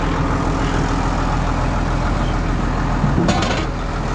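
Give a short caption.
Vehicle engine running steadily.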